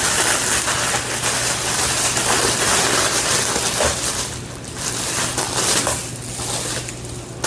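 Plastic zip-top bag crinkling and rustling as vegetables in an oil marinade are squeezed and kneaded through it by hand. The rustling dies down about four and a half seconds in, leaving a few light clicks and a sharper knock near the end.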